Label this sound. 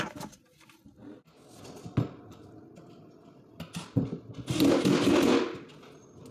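power drill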